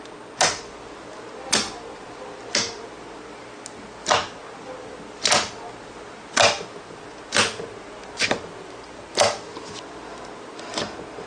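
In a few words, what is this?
slime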